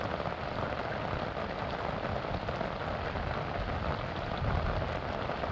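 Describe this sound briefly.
Steady rain falling on a river's surface: an even, unbroken hiss.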